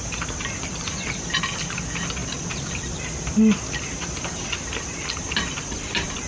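Steady high chorus of insects outdoors, with light clicks of chopsticks against ceramic plates. Near the middle there is one short, low voiced "mm" from one of the diners.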